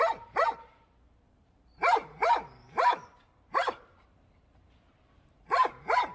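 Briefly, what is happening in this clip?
Dog barking in quick clusters of three to five sharp barks.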